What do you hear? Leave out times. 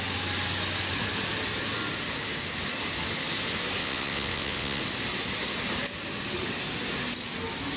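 Steady, even rush of rain falling.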